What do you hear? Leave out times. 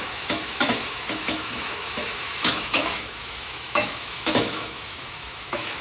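Pork belly, leeks and peppers sizzling on a hot flat-top griddle with freshly added sauces, the sizzle easing off slowly.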